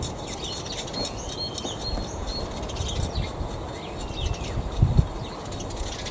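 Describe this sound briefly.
Garden rake scraping and drawing soil and spent compost across a raised bed, covering a sown seed drill, in uneven strokes, with birds chirping in the background.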